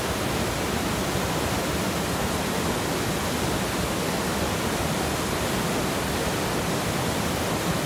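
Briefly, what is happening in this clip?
Whitewater rapids of a river rushing and churning over rocks: a steady, dense rush of water with no break.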